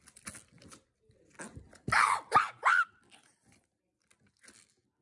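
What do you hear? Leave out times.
Noise putty pressed and pushed into its plastic tub, squelching out short rasping, fart-like noises.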